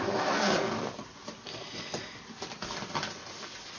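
Rustling of packaging, louder in the first second, then faint scattered handling clicks and rustles.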